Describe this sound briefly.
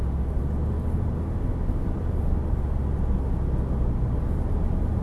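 Steady road and engine noise from inside a moving 2020 Toyota Corolla Hatchback, picked up by the windshield dash cam.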